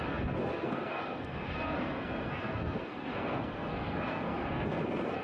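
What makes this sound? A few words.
jet engine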